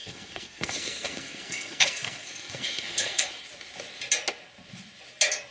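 Metal wire dog crate rattling and clinking as it is handled and puppies are put into it: irregular sharp clicks and clanks.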